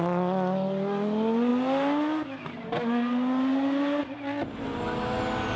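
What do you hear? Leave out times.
Audi Quattro rally cars' turbocharged inline five-cylinder engines at full throttle. The engine note climbs through the revs again and again and drops back at each gear change or lift, with short breaks between the climbs.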